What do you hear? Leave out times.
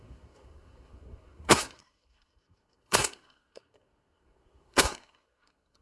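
Three shotgun shots from semi-automatic 12-bore shotguns, fired at pigeons over decoys.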